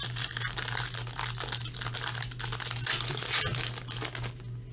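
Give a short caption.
Foil wrappers of Bowman Chrome baseball card packs crinkling and tearing as they are opened, with stiff chrome cards sliding and clicking against each other as they are sorted. Irregular bursts of crinkle and sharp clicks go on throughout over a steady low hum.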